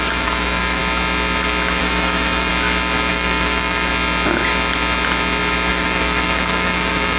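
Steady electrical mains hum with many evenly spaced overtones, gradually growing louder, with a few faint scattered clicks.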